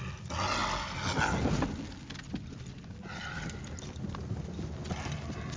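Dramatic documentary soundtrack: a low rumbling drone under animal growls and roar-like effects, loudest between about a half and one and a half seconds in.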